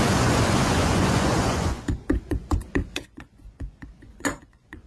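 A steady hiss like static for about two seconds cuts off. It is followed by soft, irregular clicks and pops from white, fluffy slime being pressed and poked in a bowl.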